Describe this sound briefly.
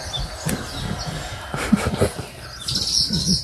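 Puppies rustling and crackling in dry grass clippings while tugging and chewing on a stick.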